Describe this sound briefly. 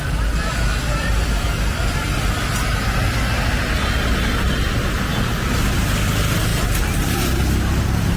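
Street traffic on a seafront road: a steady low rumble of cars and motorbikes passing.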